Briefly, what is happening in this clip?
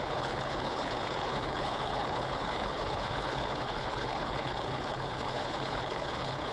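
Heavy rain beating on a car at about 48 mph, heard inside the cabin, mixed with wet-road tyre noise and a low engine hum.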